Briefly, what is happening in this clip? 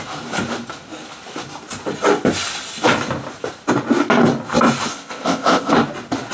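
Grooved wooden strips being slid and pushed onto the edges of a plywood drawer bottom: wood rubbing along wood with scattered wooden knocks.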